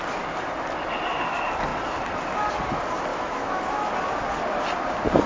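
Steady outdoor background noise in a parking lot, with no distinct event, and a faint click near the end.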